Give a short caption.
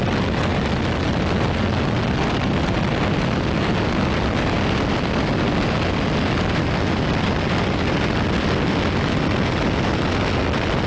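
Open-cockpit biplane in takeoff and climb: its engine and propeller run steadily under heavy wind rush over the microphone, an unbroken roar with a strong low hum.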